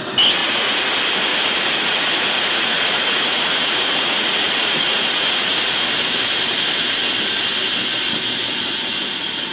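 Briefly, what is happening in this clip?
Locomotive cab noise as the train runs along the track.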